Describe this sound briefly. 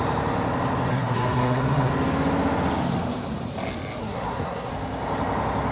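Truck engine running, rising and falling in pitch over several stretches, with short spells of hiss like an air brake.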